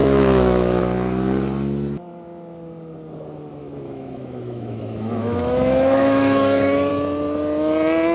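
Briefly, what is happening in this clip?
Sport motorcycles riding past one after another through tight corners, their engines revving, rising in pitch as they accelerate and falling as they go by. The sound switches abruptly from one bike to the next several times.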